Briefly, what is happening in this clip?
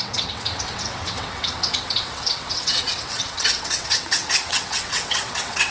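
Chopped garlic frying in oil in a steel wok.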